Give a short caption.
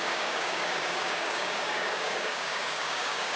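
Steady rushing rumble of O-gauge model boxcars rolling past on three-rail track.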